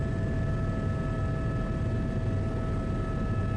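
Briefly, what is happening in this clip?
Helicopter in flight heard from inside the cabin: a loud, steady rotor and engine drone with several constant whining tones over it.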